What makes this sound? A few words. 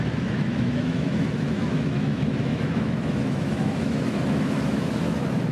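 ATV engine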